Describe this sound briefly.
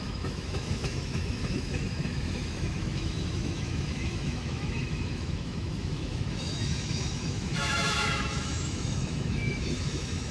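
CSX passenger cars of an office car special rolling past on the rails.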